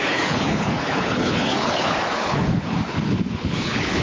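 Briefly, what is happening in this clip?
GWR 2-8-0 steam locomotive No. 3803 passing at work with a passenger train: a loud, steady rush of exhaust and running noise.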